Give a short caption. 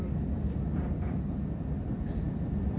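CTA 2600-series rapid transit railcar running along the track, heard from inside the car: a steady rumble of wheels and traction motors.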